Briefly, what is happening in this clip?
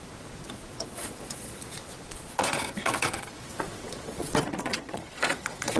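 Irregular small clicks, taps and rustles of gloved fingers and a flathead screwdriver working against the plastic printhead carriage of an inkjet printer, pressing rubber seals into the ink ports.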